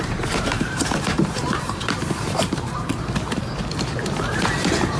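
Chihuahuas' claws clicking irregularly on the floor as the dogs move about the pen, loudest about a second in, with a short high whine about four seconds in.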